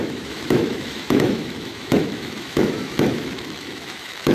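Aerial fireworks shells bursting overhead: about eight sharp bangs at uneven intervals of half a second to a second, each trailing off in an echo.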